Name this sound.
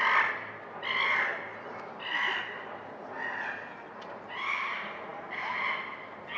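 animal call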